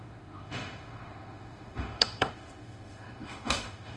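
A few sharp clicks and knocks: three in quick succession about two seconds in, and a softer, noisier one near the end, over a faint low hum.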